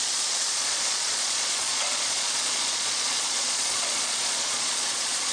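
Wet, freshly boiled spaghetti sizzling in hot rendered guanciale fat in a stainless steel pan, a steady hiss.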